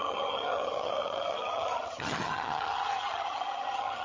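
A heavy slam about halfway through as wrestlers crash down from the top rope onto the ring mat, with the live crowd's noise swelling right after it. Crowd chatter fills the rest.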